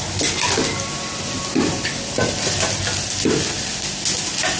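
Slotted spatula scraping and knocking against a frying pan as fried rice is pushed out onto a plate: a handful of separate sharp knocks and scrapes, the loudest just under two seconds in.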